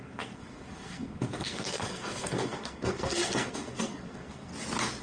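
Packaging rustling and crinkling as items are rummaged out of a box of cosmetics, with scattered light taps and clicks and one sharper tap near the end.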